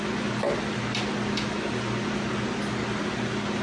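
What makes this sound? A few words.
chainsaw chain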